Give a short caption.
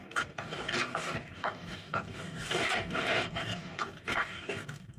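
Hand mixing thick wheat-flour batter in a metal bowl, with irregular knocks and scrapes against the bowl.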